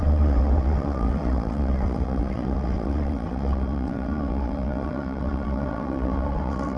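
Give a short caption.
Vitória a Minas passenger train running on the rails, heard from on board: a steady low rumble with a faint hum.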